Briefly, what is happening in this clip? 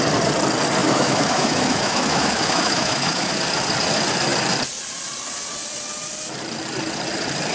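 Aster Gauge 1 live-steam GWR pannier tank locomotive running with its coaches: a steady hiss of steam with the running noise of the wheels on the track.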